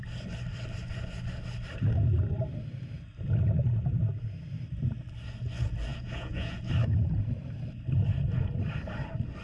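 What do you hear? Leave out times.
Underwater sound.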